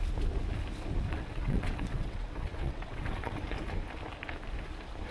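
Wind buffeting a helmet-mounted camera's microphone while mountain biking on a dirt trail, with a steady low rumble and scattered clicks and rattles from the bike and tyres over the ground.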